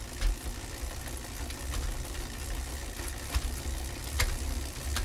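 Bicycle being ridden along a street: a steady low rumble with scattered sharp clicks and rattles.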